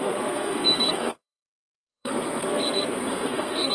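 Steady road and engine noise inside a moving truck's cab, with a short high double beep repeating about once a second. The sound cuts out completely for about a second in the middle.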